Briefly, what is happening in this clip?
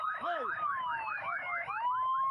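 Police sirens sounding together.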